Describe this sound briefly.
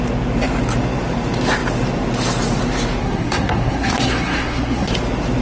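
Paper crepe sleeve rustling and crinkling as it is fitted around a rolled crepe.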